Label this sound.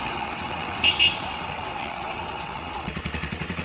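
vehicle engine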